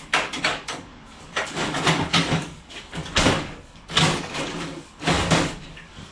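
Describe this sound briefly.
Scrap metal being pulled apart and handled: an irregular run of metal clanks, scrapes and knocks.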